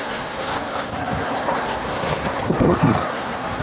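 Two dogs play-fighting, with scattered light scuffling and clicks and one brief, loud growl about three seconds in.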